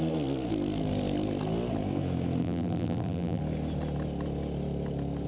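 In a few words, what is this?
dirt bike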